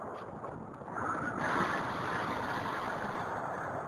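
Wind rushing over the microphone of a camera riding on a radio-controlled glider in strong wind, a steady rush that grows louder about a second in.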